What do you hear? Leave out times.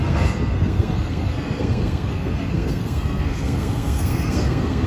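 Freight train's double-stack intermodal well cars rolling past close by: a steady rumble of steel wheels on rail, with a faint high wheel squeal and scattered clicks.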